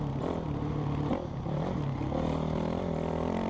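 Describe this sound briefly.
Dirt bike engine running as the bike is ridden along a trail, its pitch rising and falling with the throttle.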